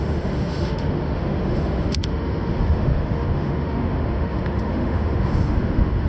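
Steady rumble of wind buffeting the microphone in the open air, with a single sharp click about two seconds in.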